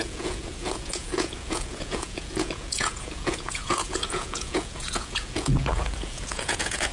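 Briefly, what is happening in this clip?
Close-up crunching and chewing of a block of compressed matcha shaved ice.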